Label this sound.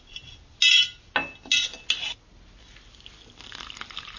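pouring water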